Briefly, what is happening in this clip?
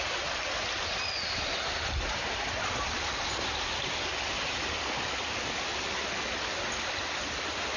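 Steady rush of flowing water from a forest creek.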